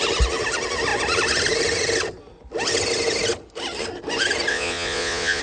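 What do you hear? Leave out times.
Electric motor and gearing of a 1/10-scale RC 4x4 trail truck whining, the pitch wavering, stopping and starting several times.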